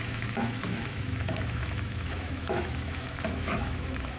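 Diced white bread and onion sizzling in butter and olive oil in a granite-coated pan, stirred with a plastic spatula that scrapes and taps the pan several times.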